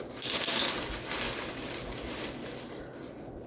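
Rustling of craft materials being handled, loudest about half a second in, then fading to faint rustles.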